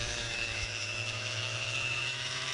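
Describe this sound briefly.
A racing kart's engine heard onboard at full race pace, its pitch climbing on each straight and dropping as it lifts for the corners, several times over.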